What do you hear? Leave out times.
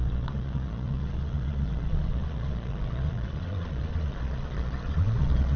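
Hot rod coupe's engine running at low speed as the car rolls slowly through a parking lot.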